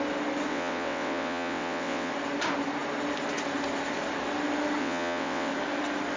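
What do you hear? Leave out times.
Steady machine hum with a constant low drone.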